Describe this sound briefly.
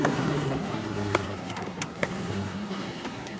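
A four-wheel-drive engine idling with a steady low hum.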